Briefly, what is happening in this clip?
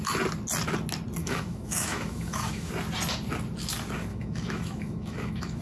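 Doritos tortilla chips crunching as they are bitten and chewed.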